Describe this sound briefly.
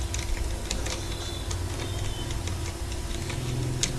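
Computer keyboard typing: scattered, faint keystrokes as numbers are entered cell by cell into a data table.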